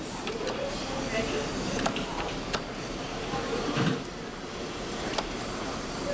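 Indistinct background voices over steady room noise with a low hum, and a few light clicks scattered through.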